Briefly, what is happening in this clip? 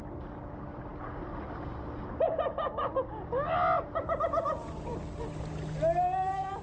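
Swimming-pool sounds heard underwater.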